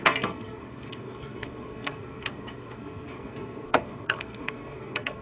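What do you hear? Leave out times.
Plastic laser cannon housing clicking and knocking against the metal cannon mechanism as it is pushed into place by hand: irregular sharp clicks.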